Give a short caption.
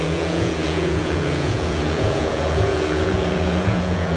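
Speedway racing engines running on the track, their pitch rising and falling as the machines go round over a steady low drone.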